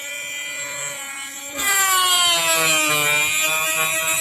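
Mini die grinder (rotary tool) with a small metal cut-off disc whining as it cuts into a strip of wood. About two seconds in the sound gets louder and rougher as the disc bites, the pitch sagging under the load and picking back up near the end.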